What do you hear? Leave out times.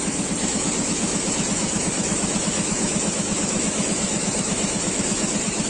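Multi-needle shuttle quilting machine running steadily, its rows of needles and shuttles stitching at a fast, even rhythm over a steady high hiss.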